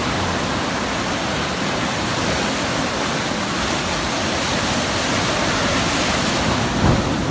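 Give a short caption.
Ocean surf breaking and washing ashore, a steady rushing noise with wind on the microphone.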